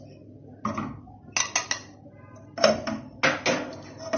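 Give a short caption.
A red plastic measuring cup and a wire whisk knocking and clinking against a nonstick saucepan of milk as condensed milk is emptied into it, in a string of sharp knocks.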